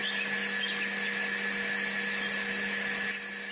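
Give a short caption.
Handle of a small homemade hand water pump being worked, giving a quick, irregular clatter of knocks and rattles.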